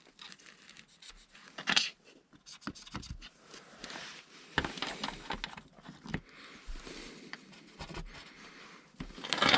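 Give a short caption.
Irregular scraping, rustling and sharp clicks of hands at work on a steel roof panel: a wooden folding rule and a marker pen handled and set against the metal, with sleeve rustle.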